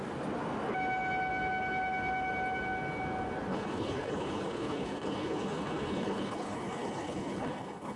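E7 series Shinkansen train moving along an underground station platform: a steady rushing run noise, with a steady high tone laid over it for about two and a half seconds starting about a second in.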